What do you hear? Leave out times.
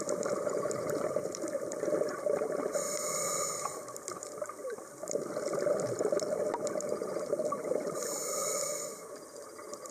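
Scuba diver breathing through a regulator underwater.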